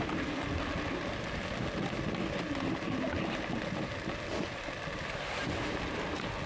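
Wet masala gravy sizzling and bubbling in a hot aluminium kadai: a steady hiss with scattered crackles and one sharper pop about six seconds in.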